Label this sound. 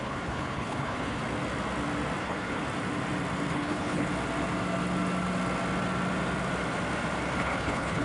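diesel railcar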